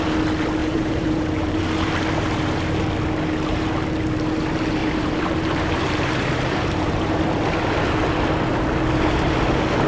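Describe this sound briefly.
Small waves washing over a rocky, seaweed-covered shoreline, with wind on the microphone and a steady low motor hum, such as a boat engine, underneath.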